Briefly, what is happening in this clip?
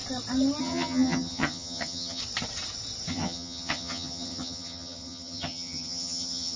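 Steady high-pitched chorus of insects, with scattered soft clicks and knocks.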